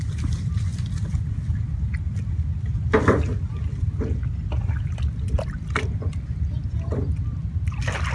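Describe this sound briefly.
Muddy ditch water trickling through and around a wire-mesh trap, with scattered splashes from hands working in the water.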